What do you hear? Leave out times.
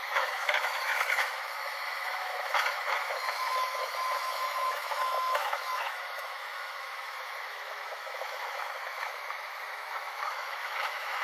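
JCB tracked excavator working a riverbank.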